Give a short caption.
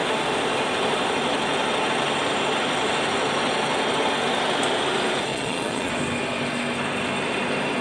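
WMW BFT 80 horizontal boring machine running with a steady mechanical hum of its motor and gearing.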